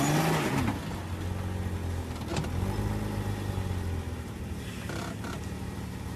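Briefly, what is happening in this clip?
Jeep Cherokee XJ engine revving under load as it is given throttle to bump up a rock ledge.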